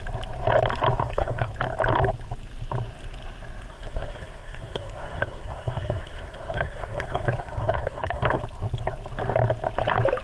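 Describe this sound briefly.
Muffled underwater water noise: water sloshing and moving against a submerged camera, with many irregular clicks and knocks over a steady low rumble.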